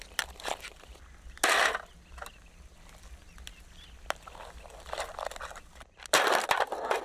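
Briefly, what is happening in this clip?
Mud crab shells and claws being cracked and pulled apart by hand: several short crunching bursts with lighter clicks in between.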